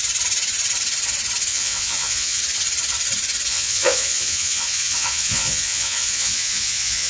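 A steady high hiss, with a faint short knock about three and a half seconds in.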